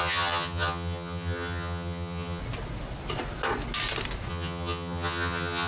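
Light clicks and taps of small metal hardware (screws and a screwdriver) being handled while the panel is taken apart. A quick run of clicks in the first second, then a couple more about three and a half to four seconds in.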